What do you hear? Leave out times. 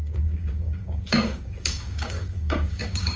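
A handful of irregular light clicks and knocks of chopsticks and a spoon against a frying pan and bowls during a meal, over a steady low hum.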